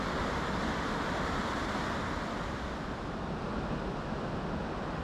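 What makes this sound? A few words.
river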